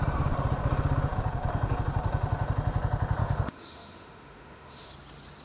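Royal Enfield Himalayan's single-cylinder engine running at low speed with an even, low pulsing beat. About two-thirds of the way in it cuts off abruptly to quiet street background with a few faint bird chirps.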